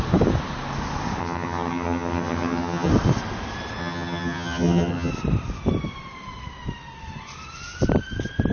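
An emergency vehicle's siren wailing in slow sweeps from about two and a half seconds in: the pitch climbs for about a second, falls slowly over about three seconds, then climbs again near the end. Low thumps on the microphone break in several times.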